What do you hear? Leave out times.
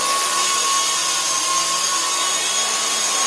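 WLtoys V912 RC helicopter's small electric main and tail motors whining steadily in flight, with the spinning rotor.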